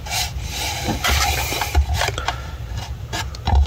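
A handful of short, faint rustles and light scrapes as sheets of sandpaper are picked up and handled on a cloth towel.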